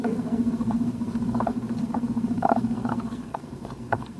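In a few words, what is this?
boat motor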